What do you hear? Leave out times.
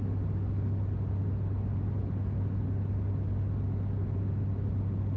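ATR 42-600's turboprop engines and propellers droning steadily in flight, heard inside the passenger cabin: an even rushing noise with a strong, constant low hum from the propellers.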